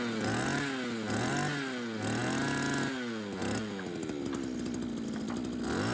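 Small two-stroke brush cutter engine running and being revved in repeated short throttle blips, about one every three-quarters of a second, with a steadier stretch near the end before a last rev. It is a test run of a freshly fuelled used engine that started straight away.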